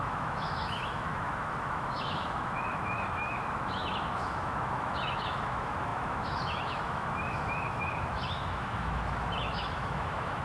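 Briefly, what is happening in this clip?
Songbirds chirping.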